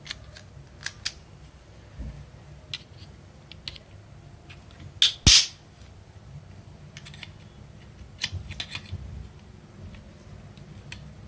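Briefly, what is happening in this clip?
Scattered small clicks and taps of steel screwdrivers against plastic as a Xiaomi pocket speaker is pried apart.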